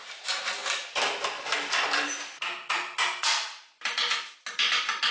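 Small hatchet chopping side shoots off a fresh acacia branch: quick repeated hacks of steel into wood, about four a second, with a brief pause a little past the middle.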